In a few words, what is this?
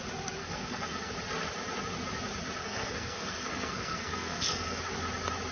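vehicle engine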